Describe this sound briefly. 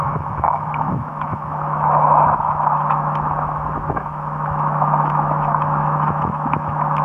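Underwater sea ambience recorded in a rough sea: a rushing noise that swells and ebbs, scattered crackles and clicks, and a steady low hum under it all.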